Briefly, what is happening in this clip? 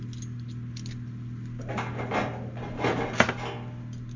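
Small steel butt-welding clamp being handled and fitted onto the edge of sheet-metal panels: scattered light metal clicks and clinks.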